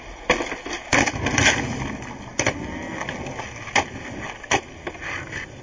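Skateboard wheels rolling on concrete, with a string of sharp clacks as the board pops and lands, about seven in all, the loudest a little over half a second in.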